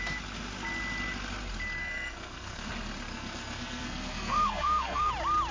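Ambulance reversing alarm beeping three times, each beep about half a second long and about a second apart, over a low engine hum. About four seconds in, the ambulance siren starts a fast yelp, a falling wail repeating about three times a second.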